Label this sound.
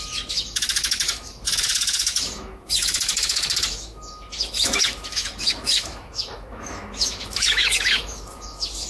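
sparrow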